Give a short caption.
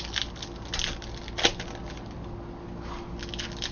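Foil trading-card pack wrappers (2021 Upper Deck Goodwin Champions) being torn open and crinkled by hand: scattered sharp crackles and rustles.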